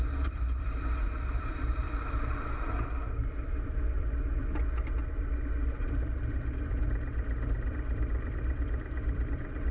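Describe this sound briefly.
Harley-Davidson Road King Classic's V-twin engine slowing.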